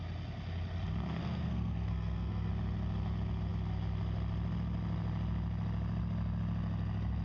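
Engines of a stuck lifted mud truck and a mini excavator running hard while the excavator drags the truck out of a mud pit. The revs climb about half a second in, hold steady under load, then drop near the end.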